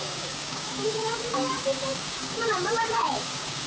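Hot oil sizzling steadily as fries fry in a pot on the stove, with quiet voices talking in the background.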